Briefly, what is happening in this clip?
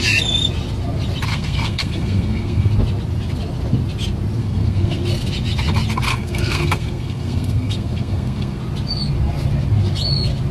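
A small brush dabbing wet fiberglass resin into glass strands on a plastic side skirt: faint, scattered soft taps and short sticky squeaks, over a low steady background hum.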